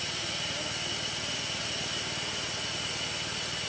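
A 1000 mm bubble film making machine running steadily: an even mechanical noise with several high, steady tones above it.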